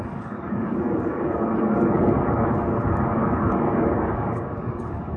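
Jet engines of an aerobatic formation flying overhead: a continuous deep rumble that swells about two seconds in and eases off near the end.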